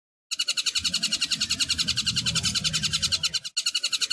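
Stork-billed kingfisher (tengkek buto) calling in a fast, even chatter of repeated notes, about eight a second. It starts about half a second in and breaks off briefly near the end before carrying on.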